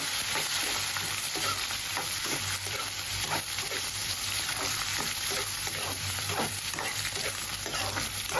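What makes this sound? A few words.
frying food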